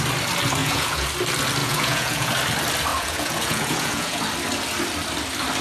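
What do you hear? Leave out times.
Bathtub tap running steadily, a continuous rush of water pouring into the bath.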